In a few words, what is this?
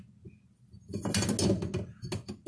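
wrench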